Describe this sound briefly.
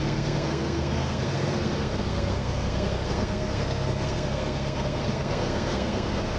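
Volvo B7TL double-decker bus on the move, heard inside the cabin: the engine cooling fan's loud, steady hoover-like rush over the engine, whose pitch rises and falls several times with the bus's speed.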